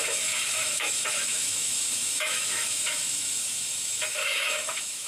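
Sound decoder and small speaker of an Oxford Rail Adams Radial 00 gauge model steam tank engine playing its standing-still steam sounds: a steady hiss with irregular short hissing bursts, growing quieter toward the end.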